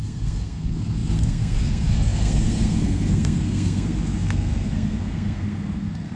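Low rumble of a passing vehicle, swelling to a peak about one and a half to two and a half seconds in and then slowly fading away.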